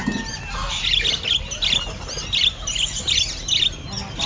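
Small birds chirping constantly, with quick high-pitched rising-and-falling notes in dense clusters several times a second.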